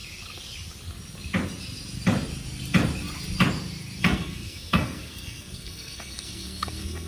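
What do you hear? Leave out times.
Handling of plastic toy train parts: a few light clicks as the battery cover goes onto the locomotive.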